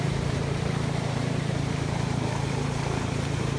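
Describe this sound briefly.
Fountain jet splashing steadily into a pool, over a steady low hum.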